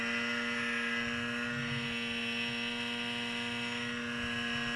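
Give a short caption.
Polaris PRO RMK 800 snowmobile's two-stroke twin engine running at high, steady revs through deep powder.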